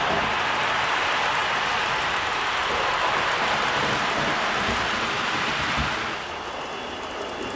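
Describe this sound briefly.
HO-scale model train running on its track: the wheels of a Proto 2000 GP20 model diesel and its hopper cars rolling on the rails, with the locomotive's motor and gears running smoothly.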